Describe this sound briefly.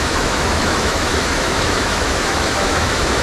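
Steady rush of flowing river water, an even hiss that does not change, with a low uneven rumble underneath.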